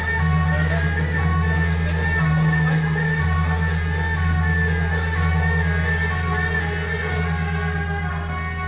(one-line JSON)
{"title": "Daren St., Tamsui Dist. - temple fair", "date": "2017-05-30 22:24:00", "description": "temple fair, “Din Tao”ßLeader of the parade", "latitude": "25.18", "longitude": "121.44", "altitude": "45", "timezone": "Asia/Taipei"}